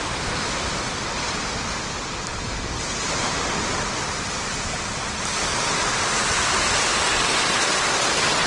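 Ocean surf rushing onto a beach: a steady wash of breaking waves that swells near the end and then fades out.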